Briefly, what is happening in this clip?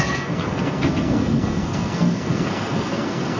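Heavy, continuous rumble of a cargo ship's hull sliding sideways off the launch ways in a side launch, with the rush of water as it drops into the harbour.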